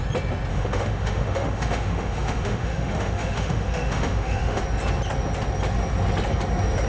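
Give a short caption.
Passenger train rolling slowly past, wheels clicking steadily over the rail joints with a thin high wheel squeal.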